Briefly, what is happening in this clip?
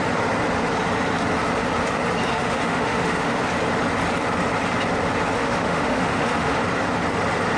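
Steady whir of an electric blower running without a break, with faint scratches of a brush working through wet dog hair now and then.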